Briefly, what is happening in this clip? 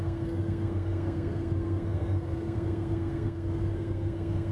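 Ride noise of a moving Amtrak passenger train heard inside its rear car: a steady, loud low rumble from the running gear on the track.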